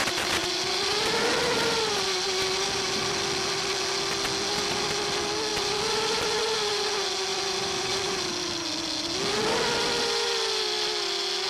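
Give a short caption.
Racing mini-quadcopter's electric motors and propellers buzzing in flight, their pitch rising and falling with the throttle, heard over the FPV video link's audio.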